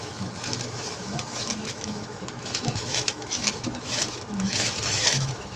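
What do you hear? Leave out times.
Chopped garlic tipped from a plate into a pan and pushed around with a spatula: a run of light taps and scraping against the pan.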